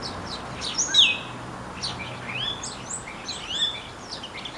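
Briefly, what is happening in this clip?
Common starling singing and calling: a rambling mix of short high whistles, clicks and sliding notes, in clusters with short gaps.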